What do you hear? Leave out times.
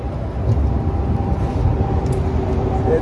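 Petrol-station air hose inflating a bicycle tyre through its valve.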